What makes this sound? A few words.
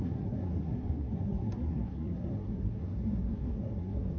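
jet engine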